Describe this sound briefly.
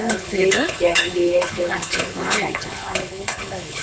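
A spatula stirring and scraping masala-coated mushrooms around a stainless steel kadai in repeated irregular strokes, over the sizzle of the frying food.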